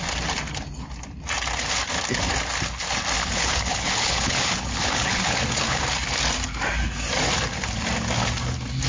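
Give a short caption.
Thin plastic bag crinkling and rustling as it is handled, in irregular spells.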